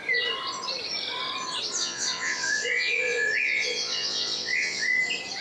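Several small birds singing and chirping at once, faint: quick overlapping chirps and short trills, with a few lower whistled notes.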